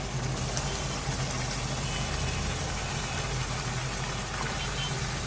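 Raw meat pieces sizzling gently in oil and spice paste in a pot on medium heat: a steady soft hiss with a low hum underneath.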